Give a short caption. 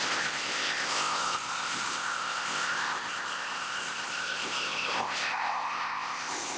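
Hypertherm Powermax plasma torch on a CNC table cutting metal plate: a steady, loud hissing rush of the plasma arc and air.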